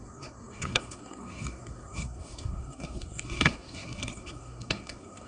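Eating sounds of soft, mushy rice taken by hand: chewing, wet mouth clicks and smacks, with a few sharper clicks, the loudest about three and a half seconds in.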